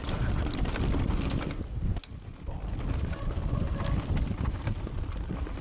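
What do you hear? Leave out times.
Mountain bike riding fast down rough forest singletrack: wind rushing over the microphone, tyres running on dirt and snow, and the chain and frame rattling and knocking over bumps.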